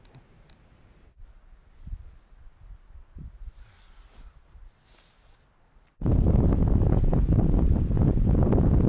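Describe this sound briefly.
Gusty wind rumbling and hissing on the microphone, with leaves rustling.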